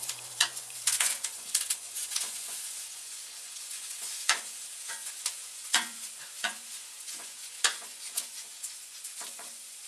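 Tomatillos and chiles roasting and sizzling in a hot pan: a steady hiss with frequent sharp pops and ticks, a few of them louder, as the charring tomatillos shake and spit.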